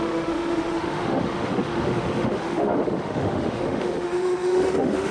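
Steady rushing noise of riding a bicycle down a street, with wind on the microphone and a steady hum that rises slightly in pitch near the end.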